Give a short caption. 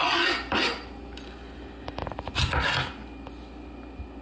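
Kitchen knife cutting vegetables on a wooden cutting board.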